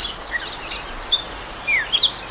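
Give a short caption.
Gray catbird singing: a long, rambling run of varied short squeaky, chirping and slurred whistled notes, one after another with hardly a pause.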